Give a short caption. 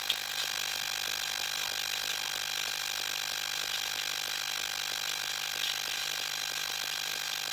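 Underwater ambience picked up through a diving camera's housing: a steady hiss with scattered sharp clicks and crackles.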